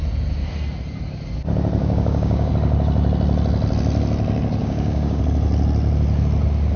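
An engine running steadily at a constant speed. About one and a half seconds in it suddenly gets louder, with a clear, even hum.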